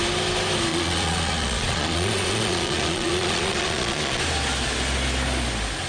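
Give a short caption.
4WD vehicle engine revving up and down several times under load. After a sudden cut, a quieter engine runs with a thin high-pitched whine that wavers in pitch, and a few scattered knocks.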